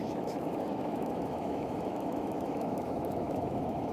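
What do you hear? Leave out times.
Skateboard wheels rolling on pavement.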